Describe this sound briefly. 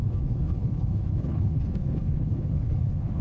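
Airliner cabin noise during the landing approach: a steady low rumble of engines and rushing air heard from inside the cabin, with a faint steady whine above it.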